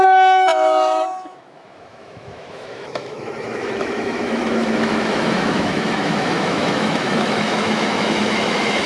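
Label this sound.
train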